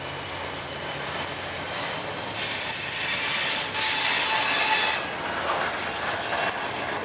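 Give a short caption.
Double-stack intermodal freight train passing close by, its cars rumbling and clattering steadily.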